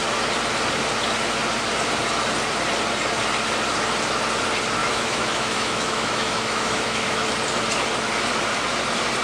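Steady rush and splash of running water from an aquarium's filtration, with a faint steady hum underneath.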